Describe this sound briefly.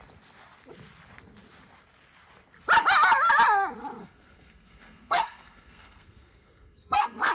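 Miniature schnauzer barking in repeated loud bouts of high, yelping barks, many falling in pitch, with short pauses between bouts: alert barking at someone heard nearby.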